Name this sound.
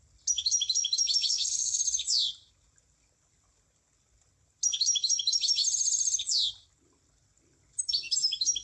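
munia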